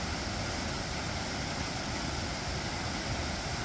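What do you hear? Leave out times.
Flood-swollen mountain stream rushing over boulders: a loud, steady roar of white water with no let-up.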